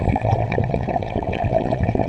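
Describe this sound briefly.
Scuba diver breathing through a regulator underwater: long bubbling exhalations alternate with short hissing inhalations, three breaths in all. A few sharp clicks fall between them.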